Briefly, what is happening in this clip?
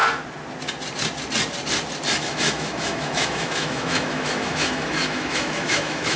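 Cooked carrot being grated on a stainless-steel box grater.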